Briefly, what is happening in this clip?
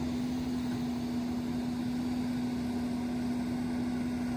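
Caterpillar backhoe loader at work, with a steady low drone under noise.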